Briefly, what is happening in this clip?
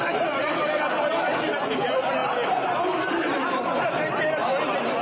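Many voices talking over one another in a large hall: a crowd of lawmakers packed together in a parliament chamber, no one voice standing out, at a steady level.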